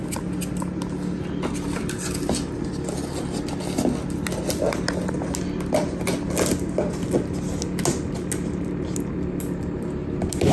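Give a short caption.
Scattered light clicks and crackles from a pile of crisp, seasoned puffed pork rinds.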